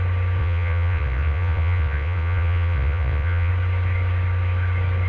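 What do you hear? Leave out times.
Steady low electrical hum on the recording, one constant tone with faint higher overtones and nothing else.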